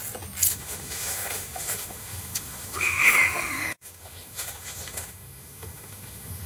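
A short, wavering, high-pitched call like a meow, about two and a half seconds in and lasting about a second, over low rumble and small clicks. The sound drops out abruptly three times where clips are joined.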